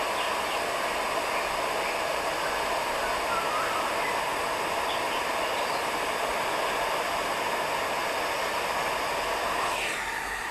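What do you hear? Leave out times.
Handheld hair dryer blowing steadily while drying a wet cat's fur.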